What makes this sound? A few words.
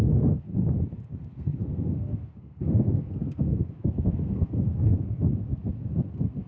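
wind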